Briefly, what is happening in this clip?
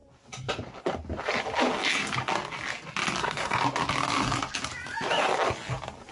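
Small inflated latex balloons being squeezed and rubbed in the hands, giving irregular rubbery squeaks and rubbing noises.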